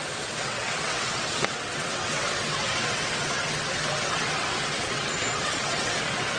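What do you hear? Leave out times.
Steady, even noise of a crowded arena during a robot match, rising slightly.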